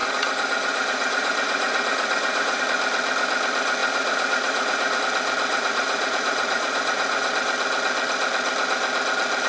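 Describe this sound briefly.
Electric motor of an oil film strength tester running steadily, spinning its test ring against the loaded sample in hot oil: an unbroken whine made of several constant tones.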